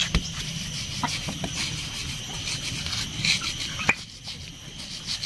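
A large kitchen knife cutting slices off a crisp water apple held in the hand: a series of small irregular crunchy clicks and short scrapes, with one sharper click about three and a half seconds in. A steady high-pitched drone runs underneath.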